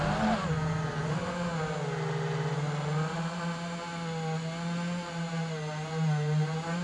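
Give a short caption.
iFlight Titan DC5 FPV quadcopter's brushless motors and propellers whining under changing throttle.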